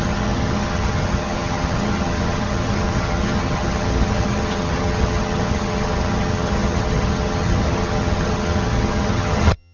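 A steady mechanical whir with a constant hum, running evenly without change in pitch, then cutting off suddenly about nine seconds in.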